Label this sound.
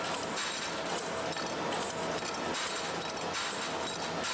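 tube cutter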